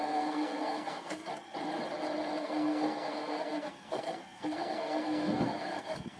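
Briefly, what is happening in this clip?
Small electric concrete mixer running, its drum turning a wet mortar of river sand and cement.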